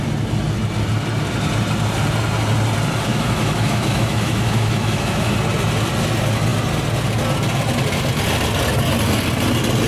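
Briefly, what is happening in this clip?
Classic muscle cars and a hot rod driving slowly past one after another, their engines and exhausts giving a loud, steady, deep rumble.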